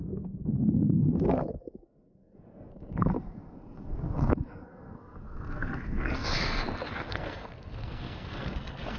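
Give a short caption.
Water rushing and splashing around a surfboard riding a breaking wave, with wind buffeting the microphone.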